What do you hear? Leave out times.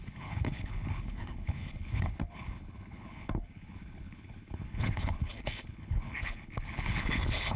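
Close rustling, bumping and knocking of the rider's gear and clothing against a helmet-mounted camera, with wind buffeting the microphone.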